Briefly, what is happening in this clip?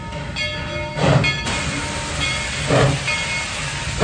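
Narrow-gauge steam locomotive #190 with its bell ringing in steady, regular strokes.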